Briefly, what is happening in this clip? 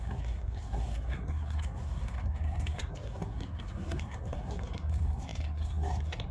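An American bulldog chewing a chunk of raw meat and bone, with irregular crunches and clicks of teeth working through meat and bone, many times over.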